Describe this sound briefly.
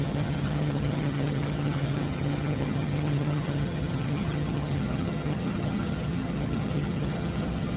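CNC router spindle and its dust extraction running steadily while a small end mill cuts into a carbon fibre plate: a loud, unchanging machine noise.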